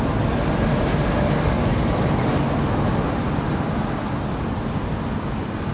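Steady city traffic noise, easing off slightly in the second half.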